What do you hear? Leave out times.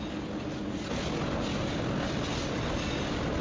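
Matchstick-making machine running, a loud continuous rattling clatter of its rollers and splint-carrying slats over a steady low tone. The loudness shifts up and down in steps a few times.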